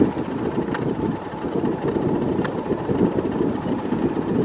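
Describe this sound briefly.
Delta-wing fighter jet on landing approach with its gear down, its engine heard as a steady low rumble.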